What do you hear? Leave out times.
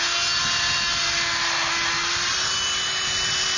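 Die grinder running with a steady whine as its burr grinds the inside of a steel pipe end, the pitch shifting slightly as it bites.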